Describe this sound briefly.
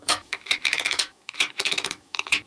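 Magnetic balls clicking as strips of them are snapped onto a panel of balls: a rapid, irregular run of sharp clicks.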